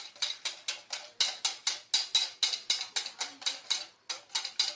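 A utensil beating pancake batter in a stainless steel bowl, clinking against the metal about four times a second in a steady rhythm, with a brief pause about four seconds in.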